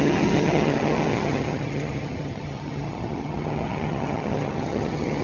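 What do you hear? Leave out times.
Small waves breaking and washing up a sandy beach.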